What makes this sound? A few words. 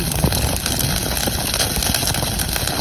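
crackling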